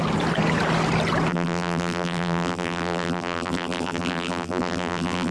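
River current flowing and lapping close by, with many small splashes and trickles. A faint steady low hum stops a little under two and a half seconds in.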